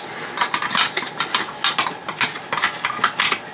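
Irregular light clicks and taps of a 120 roll spool being pushed and seated into the bottom of a Rolleiflex Old Standard's metal film chamber by hand, starting about half a second in.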